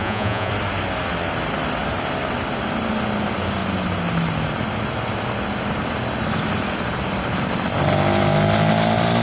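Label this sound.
motorcycle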